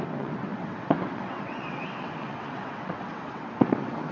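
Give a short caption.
Aerial firework shells bursting high in the air.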